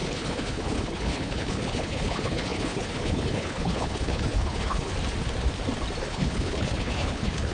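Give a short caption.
Steady rain: an even hiss with scattered drops ticking, over a low rumble.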